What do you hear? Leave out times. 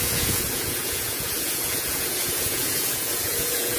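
A belt-driven plunger pressure-washer pump and its electric motor run with a steady whine, along with a loud hiss of water spraying.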